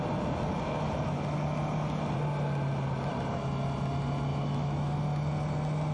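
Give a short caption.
Honda CB650F inline-four engine running at steady cruising speed, its pitch creeping slowly higher, with wind rushing past.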